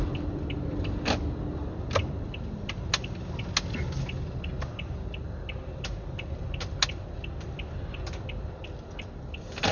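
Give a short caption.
Toyota HiAce camper van heard from inside the cab as it drives slowly.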